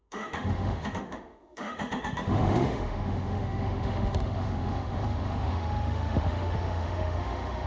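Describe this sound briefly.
Yamaha MT-09 Tracer's three-cylinder engine being started.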